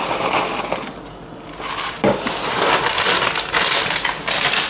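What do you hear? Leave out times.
Dry grain-free cereal rings poured from a plastic bag into a metal bowl, rattling against the metal and each other, with the bag crinkling. It comes in several pours.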